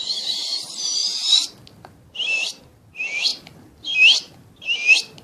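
A person imitating a bird by mouth-whistling: a long, breathy, hissing whistle with a wavering tone, then four short swooping chirps about a second apart.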